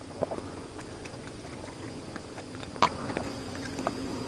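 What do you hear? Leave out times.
Hands handling fishing line and a caught brown bullhead: scattered light clicks, taps and rustles.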